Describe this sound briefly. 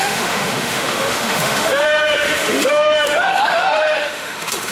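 Several voices shouting and calling out over background chatter, with no clear words.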